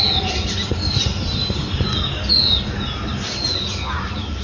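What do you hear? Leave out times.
Small birds chirping busily, with rapid short high chirps throughout and occasional lower calls, over a low rumble.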